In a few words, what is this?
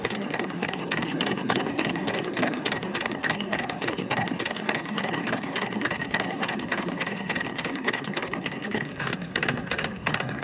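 lathe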